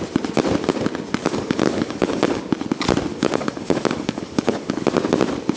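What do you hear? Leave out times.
Dominator 100-shot 1.3G consumer fireworks cake firing in rapid succession, its shells rising on silver serpent tails and breaking into coloured peonies.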